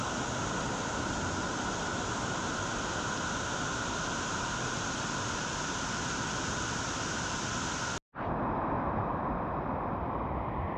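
Waterfall, a steady rush of falling water. It breaks off for a moment about eight seconds in and comes back duller, with less hiss.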